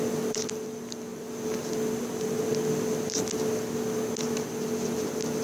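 Stylus tapping on a tablet touchscreen while lines are drawn: a few scattered sharp ticks, some in quick pairs, over a faint steady electrical hum.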